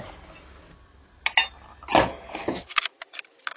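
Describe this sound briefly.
Handling noises of a circular saw and its plywood jig.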